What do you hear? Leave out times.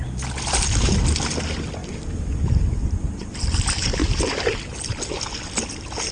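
Hooked bass thrashing and splashing at the water's surface in repeated bursts as it is reeled in, with the baitcasting reel cranking.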